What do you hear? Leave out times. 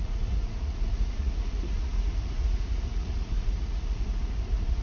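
Sea wind buffeting the camera's microphone: a loud, steady rumble with a hissing haze that swells and dips.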